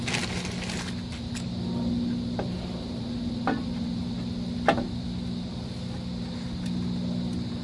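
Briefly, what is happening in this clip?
Scattered light metallic clicks.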